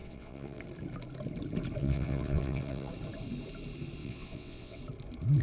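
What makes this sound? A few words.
scuba bubbles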